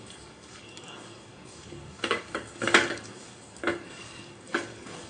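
Hands massaging wet marinade into a whole raw chicken on a stainless steel tray, the chicken and hands knocking against the metal tray about five times in the second half, the loudest about two and a half seconds in.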